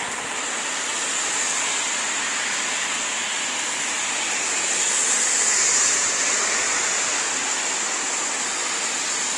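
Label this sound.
rain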